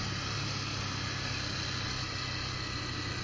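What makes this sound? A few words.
ATV engine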